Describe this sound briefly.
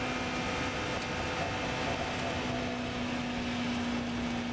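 In-car sound of a Lola T292 sports-racing car's engine at racing speed, heard over wind noise.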